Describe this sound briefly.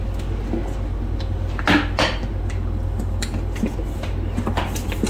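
Scattered light clicks and knocks of kitchen handling by the stove over a faint steady hum.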